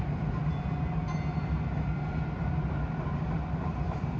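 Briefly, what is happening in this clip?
Kinki Sharyo light rail train running past on street track.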